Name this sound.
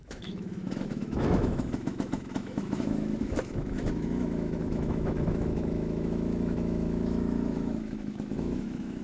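motorbike engine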